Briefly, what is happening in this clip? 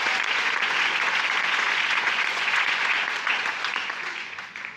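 Large theatre audience applauding.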